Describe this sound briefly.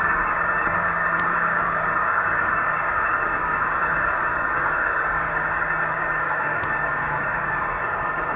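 H0 scale model locomotives running on the track: a steady whirring of their electric motors and wheels rolling on the rails.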